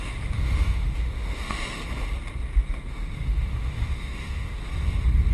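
Sportfishing boat under way on the open ocean: water rushing along the hull and wind buffeting the microphone over a low rumble, which swells about four and a half seconds in.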